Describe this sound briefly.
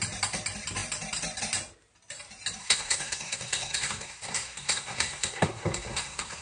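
Wire whisk beating fast against the inside of a metal saucepan, a rapid, regular clicking, as pudding powder mixed with milk is whisked into hot milk so it does not go lumpy.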